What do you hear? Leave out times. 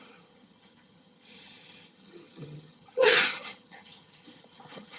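A sleeping woman breathing with faint wheezy breaths a few times.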